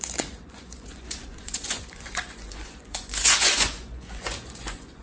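Plastic packaging crinkling and rustling in short irregular bursts as it is handled, loudest in a longer rustle about three and a half seconds in.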